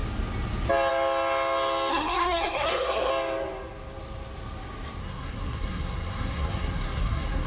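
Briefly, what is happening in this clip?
Union Pacific GE AC4400CW locomotives on a coal train sound their multi-note air horn in a series of blasts.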